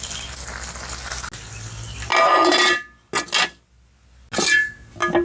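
Metal cookware clattering: a perforated metal skimmer ladle clinking and scraping against a large metal biryani pot and plate. It comes in several short ringing bursts, the loudest about two seconds in.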